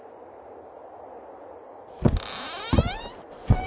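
A steady background hiss, then three heavy thumps about two thirds of a second apart starting about halfway through. A rising whistle-like glide follows the first thump.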